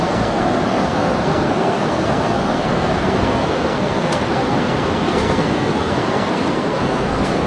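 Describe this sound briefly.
Steady rush of flowing stream water, an even hiss with no break.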